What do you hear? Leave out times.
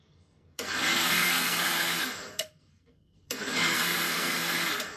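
Small electric food chopper grinding dry sugar and powders, run in pulses: four bursts of motor noise, each starting abruptly and winding down when switched off, with short pauses between.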